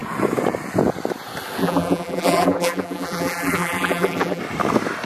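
Skateboard wheels rolling on concrete, with scattered sharp clacks and knocks of boards.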